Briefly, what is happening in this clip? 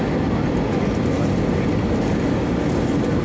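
Airbus A320 cabin noise on landing: steady engine and airflow noise with a faint whine.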